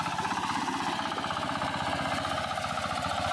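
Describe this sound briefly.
Two-wheel walking hand tractor's single-cylinder engine running steadily under load while plowing a flooded rice paddy, a fast, even beat of firing strokes.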